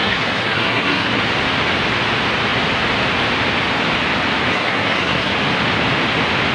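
Steady hiss-like ambient noise inside a large church, with no distinct events and a faint low hum that comes and goes.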